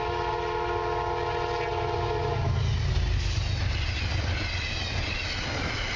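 Amtrak P32AC-DM diesel locomotive sounding its multi-note horn, held steady and cut off a bit under three seconds in. The rumble and wheel clatter of its passenger cars rushing past over the crossing follow.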